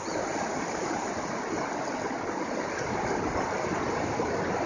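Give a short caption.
River water rushing steadily over a small waterfall and shallow rock-ledge rapids.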